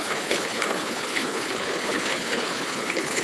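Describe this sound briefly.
Muddy river water rushing steadily past the bank.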